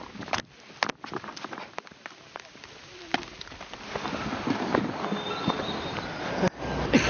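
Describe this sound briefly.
Footsteps walking over a steady hiss of rain, heard in several short clips cut together.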